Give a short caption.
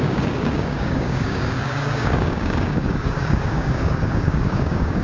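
Electric motors and propellers of a hexcopter multirotor, heard from a camera mounted on the craft: a steady buzzing drone with wind rushing over the microphone.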